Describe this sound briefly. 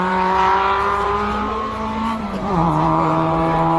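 VW Polo 86C's 1.3-litre naturally aspirated four-cylinder on individual throttle bodies, pulling hard under full load.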